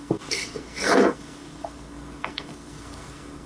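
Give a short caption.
Kitchen handling sounds.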